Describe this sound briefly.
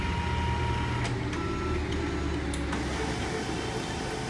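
Canon i-SENSYS MF3010 laser multifunction printer running an ID-card copy job.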